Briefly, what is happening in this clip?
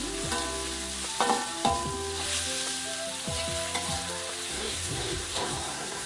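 Spice paste of chili, shallot, garlic and tomato sizzling in hot oil in an aluminium wok, stirred and scraped with a metal spatula.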